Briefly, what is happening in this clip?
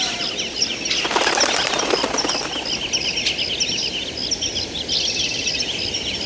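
Rainforest ambience of many small high chirping calls repeating steadily.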